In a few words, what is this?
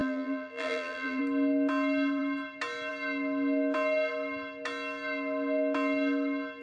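church bell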